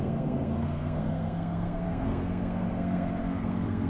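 Motorcycle engine running at steady revs while riding through a road tunnel, its note echoing off the tunnel walls.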